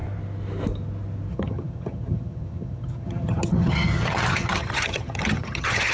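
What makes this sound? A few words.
plastic packet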